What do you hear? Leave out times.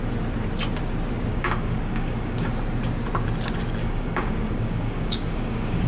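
Scattered sharp clicks and taps of a metal fork against a plastic food tray and plates during a meal, about a dozen in all.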